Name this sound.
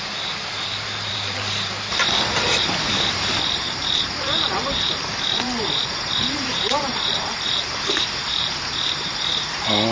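insects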